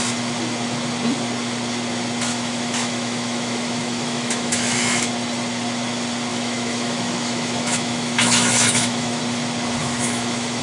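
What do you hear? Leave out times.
Microwave oven running with a steady low hum.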